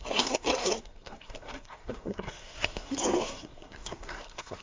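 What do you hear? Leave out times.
Close-miked eating sounds.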